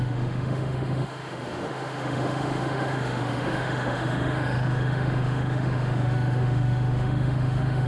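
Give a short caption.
A small vehicle engine running steadily as the vehicle drives slowly over a gravel road, with tyre and gravel noise.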